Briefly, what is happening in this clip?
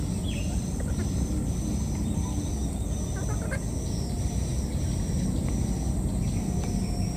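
Outdoor ambience.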